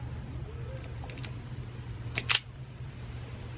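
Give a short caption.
Sharp snaps of a hand wire stripper closing on a wire being prepared for a splice.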